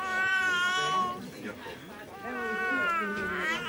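Newborn baby crying in long, high wails: one cry at the start lasting over a second, then another beginning about two and a half seconds in.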